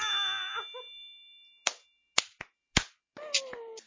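A bell-like ding that rings out at the start and fades over about a second, followed by a few sharp, separate clicks.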